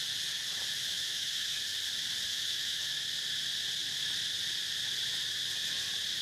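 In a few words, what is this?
insects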